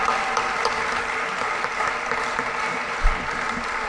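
Audience applause dying away, with scattered single claps standing out as it thins.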